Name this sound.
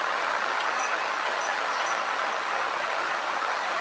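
insect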